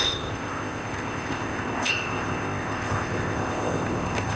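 A small metal sewing-machine slide plate set down with a ringing clink, then a lighter metallic click about two seconds later, over a steady low hum.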